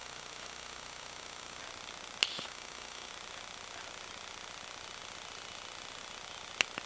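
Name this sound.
MP3 player button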